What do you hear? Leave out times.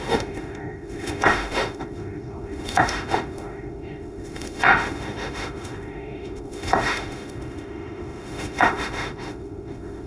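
Kitchen knife slicing fried tofu into strips on a wooden cutting board.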